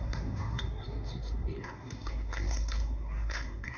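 Daiwa Luviat spinning reel being worked by hand: a run of small, irregular clicks and clinks over a low handling rumble.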